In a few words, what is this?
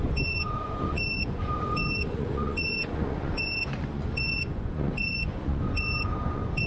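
drone beeper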